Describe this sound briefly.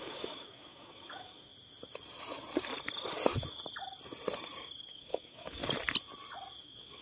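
A steady chorus of night insects such as crickets, holding two high, even tones. Over it, footsteps brush through grass, with a few sharp knocks.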